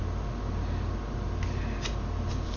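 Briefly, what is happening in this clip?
Trading cards being handled: the stiff card stock flicks and slides as single cards are lifted and laid down on piles.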